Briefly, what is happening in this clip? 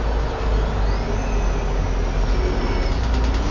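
Alexander Dennis Enviro 500 double-decker bus running, its Mercedes-Benz OM936 diesel engine giving a steady low drone.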